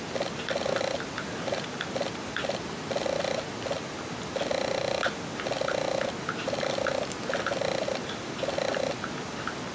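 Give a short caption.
Domestic cat purring steadily in even, repeating breath cycles.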